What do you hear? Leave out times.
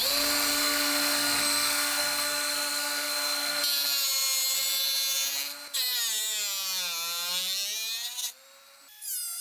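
Makita cordless angle grinder running at speed.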